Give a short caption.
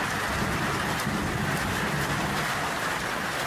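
Heavy rain pouring steadily.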